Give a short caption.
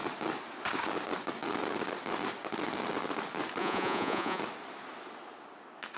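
Daytime aerial fireworks.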